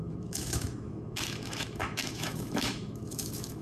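Glass and stone beads of jewelry clicking and clacking against each other and a hard surface as pieces are handled: a run of about eight irregular sharp clicks, the loudest near the end of the third second.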